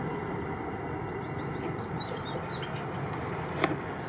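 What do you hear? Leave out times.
Small birds chirping faintly in short, high calls over a quiet open-field background.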